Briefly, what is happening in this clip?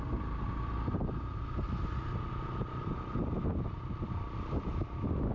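Motorcycle engine running while riding along a wet road, with a steady whine over it and wind buffeting the microphone.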